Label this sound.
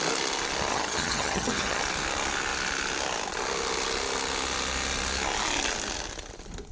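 electric knife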